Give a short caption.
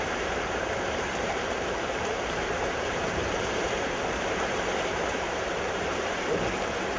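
River water rushing and splashing over rocks in a steady flow.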